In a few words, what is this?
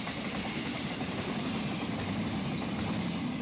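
freight train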